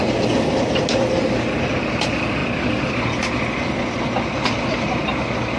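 Large diesel farm engine idling steadily nearby, with a sharp tick about every second.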